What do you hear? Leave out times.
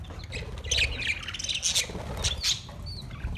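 A flock of budgerigars chattering in bursts of warbling chirps and squawks, with a few short low thumps.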